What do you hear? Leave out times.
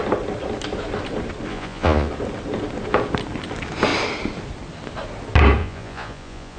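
Scattered clicks, taps and rustles of paper cut-outs, gauze and a plastic glue bottle handled on a table top.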